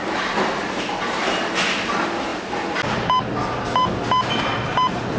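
Wheels of a rolling bowling-ball bag rumbling along a hard floor. Then a bowling lane scoring console's keypad beeps four times, short beeps a little under a second apart, as a bowler's name is typed in.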